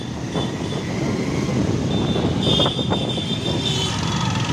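Engines of many motorcycles riding together in a procession, running steadily and growing louder over the first two seconds. A short high tone sounds about three seconds in.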